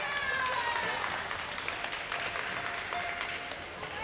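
Indistinct chatter of several voices in a large sports hall, with scattered sharp claps and clicks.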